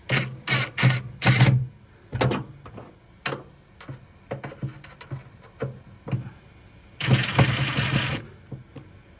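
Screws being worked out of a heat pump water heater's metal top cover: a run of short clicks and rattles at uneven intervals, then a steadier noise lasting about a second near the end.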